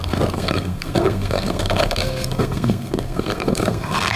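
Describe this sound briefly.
Packaging being handled and opened: scraping, crinkling and clicks.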